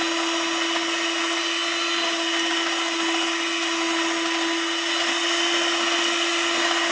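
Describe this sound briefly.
Electric hand mixer running at one steady speed, its twin beaters whisking a thin cream-and-milk mixture in a bowl.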